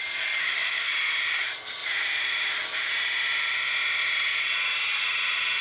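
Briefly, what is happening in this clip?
1x30 belt sander with a Norton Blaze belt grinding a steel twist drill bit: a steady high hiss of the belt cutting over a steady motor whine, roughing the point to a 118-degree included angle.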